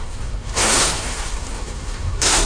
Sound effects > Objects / House appliances
People interaction noise - 4
A series of me recording multiple takes in a medium sized bedroom to fake a crowd. Clapping/talking and more atypical applause types and noises, at different positions in the room. Here interacting with different objects and stuff. Recorded with a Rode NT5 XY pair (next to the wall) and a Tascam FR-AV2. Kind of cringe by itself and unprocessed. But with multiple takes mixed it can fake a crowd. You will find most of the takes in the pack.